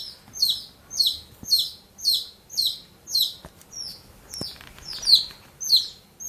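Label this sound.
bird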